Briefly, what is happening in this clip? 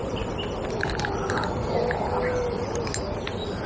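Birds calling, among them a few harsh, caw-like calls, with several sharp clicks standing out.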